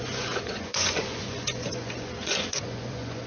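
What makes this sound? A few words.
clicks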